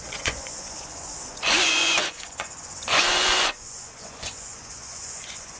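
Bosch 18V cordless rivet tool's motor running in two short bursts about a second apart as it pulls and sets a blind rivet through thin sheet tin, with light clicks from the tool before and after.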